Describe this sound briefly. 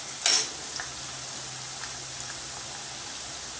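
Potatoes frying in hot oil in a metal kadhai, a steady sizzle.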